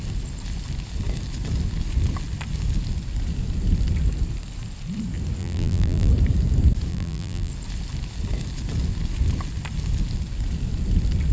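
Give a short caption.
Sliced sausage and vegetables sizzling in a frying pan as they are stirred and turned with a spatula: a steady crackling hiss. Underneath, a low rumble comes and goes.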